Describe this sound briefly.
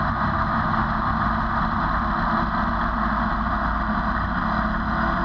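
Ducati 848's L-twin engine running steadily under way, heard from a GoPro mounted on the bike, with wind rush.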